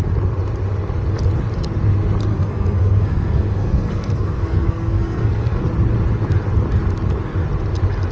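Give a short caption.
Onewheel Pint electric board rolling along asphalt: a steady low rumble from its hub motor and Craft & Ride Burris wheel on the pavement, with a faint higher hum that comes and goes.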